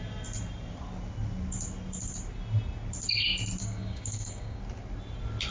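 Computer keyboard being typed in short, faint clusters of key clicks, several keystrokes at a time with pauses between, over a low steady hum.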